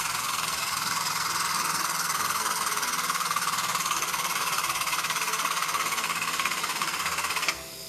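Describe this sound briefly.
Hydraulic pump of a floor frame-straightening machine running steadily under load as the chained tower pulls the crushed rear of the car back into square.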